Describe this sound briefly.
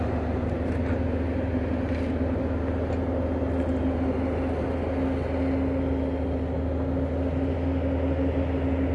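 Bobcat compact track loader's diesel engine running steadily at working speed, with a constant whine held over its hum.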